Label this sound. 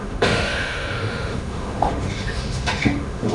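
gargling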